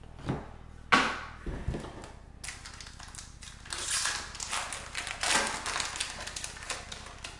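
Hockey card pack wrapper torn open and crumpled by hand, crinkling and crackling for several seconds. Before it come a few light taps and one sharp knock on the table.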